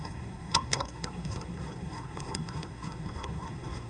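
Screwdriver turning the impeller screw into a pool pump motor shaft: a few sharp metal clicks about a second in, then faint irregular ticks as the screw is driven in. The screw has a left-hand thread, so it tightens counter-clockwise.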